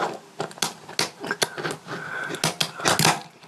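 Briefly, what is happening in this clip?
Tech Deck fingerboard being ollied with the fingers: the plastic tail popping on the surface and the wheels landing make a series of sharp clacks.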